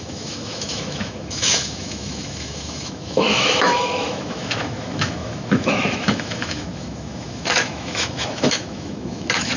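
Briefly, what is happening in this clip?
Metal hand tools clinking and knocking as they are handled, in scattered irregular clicks.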